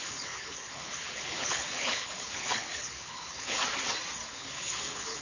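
Electric slot cars racing around a large multi-lane track, each one going past with a brief whine that sweeps in pitch, about once a second, over the steady hum of the others running around the circuit.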